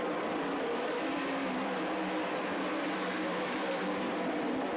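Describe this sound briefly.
Winged sprint cars' V8 engines running hard around the track, a continuous blend of engine notes swelling and falling as the cars lap.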